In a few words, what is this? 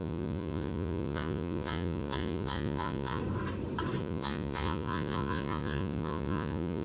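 spatula and pan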